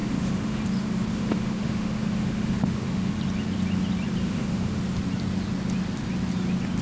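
Steady low machine hum, with a single sharp click about two and a half seconds in.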